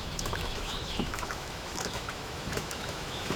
Strzeszynskie Lake, Poznan suburbia - boats in the wind
small, fiberglass boats thumping in the wind at makeshift piers. (sony d50)
Poznań-Jeżyce, Poland, June 2016